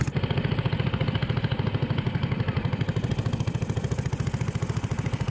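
Long-tail boat engine running steadily under way, heard from aboard. It has a fast, even firing beat and a strong low drone, and eases off slightly just after the start.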